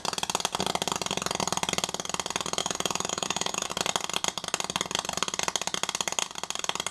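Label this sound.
welder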